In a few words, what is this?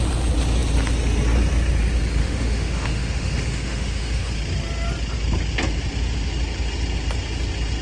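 van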